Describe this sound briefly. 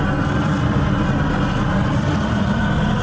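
Propane weed-burner torch running at full flame: a loud, steady roar.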